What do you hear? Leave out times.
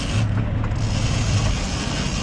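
A boat's engine running under a steady rush of wind and water noise.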